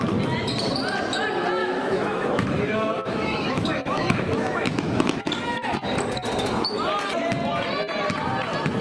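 Basketball game sound in a school gym: many voices of spectators and players talking and calling out, with a basketball bouncing and hitting the hardwood floor again and again.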